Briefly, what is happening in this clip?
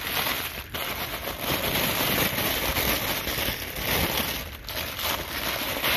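Crinkly plastic wrapping being handled and pulled off a toy track piece: a continuous rustling crackle that swells and fades.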